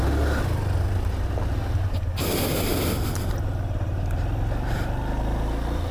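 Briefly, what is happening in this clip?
Honda Livo motorcycle's 110 cc single-cylinder engine as the bike pulls away and rides off.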